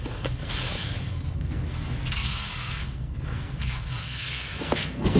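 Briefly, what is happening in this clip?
A broom sweeping wet leaves and storm debris across a muddy concrete floor.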